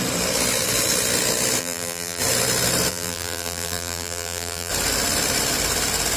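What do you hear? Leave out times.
Electric hand mixer running steadily, its beaters whisking egg whites and sugar into a foam in a stainless steel bowl, with occasional short clicks.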